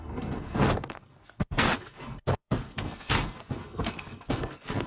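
A Mitsubishi WRC rally car crashing off the stage, heard from inside the cabin. The engine note cuts out at once, then comes a string of heavy thumps and crunches as the body slams into the ground over and over, with the windscreen cracking.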